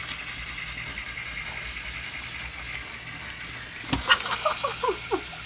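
Battery-powered walking plush toy dog's small motor and gears running steadily with a low rattling whir as it walks. About four seconds in there is a thump, followed by a quick run of short chirping squeaks.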